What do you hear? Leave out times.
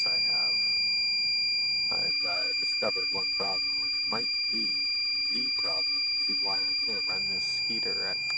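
Iliminator 1750 W inverter's low-battery alarm sounding a continuous, steady high-pitched tone. The battery bank has sagged to 10.6 volts under a 400 W halogen heater load, close to the inverter's low-voltage cutout.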